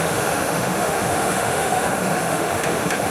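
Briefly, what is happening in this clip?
Brazing torch flame hissing steadily while heating copper pipe joints on a rotary air-conditioner compressor.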